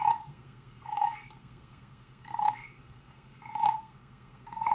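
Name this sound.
percussion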